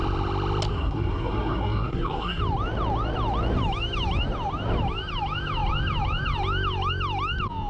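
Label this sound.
police siren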